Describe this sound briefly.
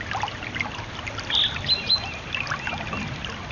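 A recording of nature sounds: a stream trickling with small birds chirping.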